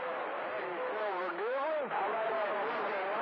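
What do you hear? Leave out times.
CB radio receiving distant skip on channel 28.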